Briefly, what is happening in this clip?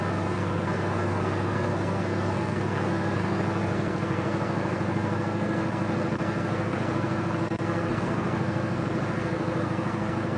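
Heavy truck's diesel engine running at a steady cruising speed, heard as a continuous drone from inside the cab.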